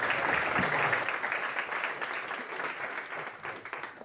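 Audience applauding, a dense patter of many hands clapping that slowly thins out, then cuts off suddenly at the very end.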